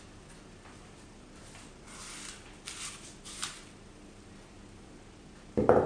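A few soft rustling handling sounds, then near the end a ceramic bowl is set down on the table with a single sharp knock and a brief ring.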